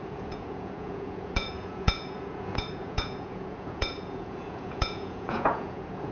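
A metal spoon clinks against a glass mixing bowl about six times, at an uneven pace, while stirring crumbly flour dough that has been wetted with boiling water.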